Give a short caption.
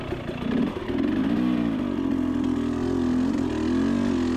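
A 300cc two-stroke dirt bike engine running at low to middling revs on slow, technical singletrack. Its pitch rises and falls continually with the throttle, with brief dips where the rider backs off and a few short knocks from the bike over rough ground.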